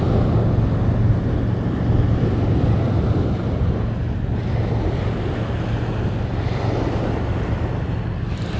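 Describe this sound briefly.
A low-flying aircraft's engine running overhead.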